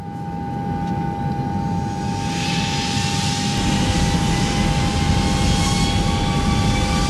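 Boeing 777 twin turbofan engines spooling up for the takeoff run. A deep rumble carries a steady whine and higher whines that rise slowly, and a rushing noise swells in as the whole sound grows louder.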